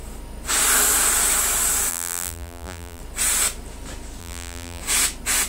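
Gravity-feed airbrush spraying paint in a hiss of air: one long spray of about two seconds, then three short puffs.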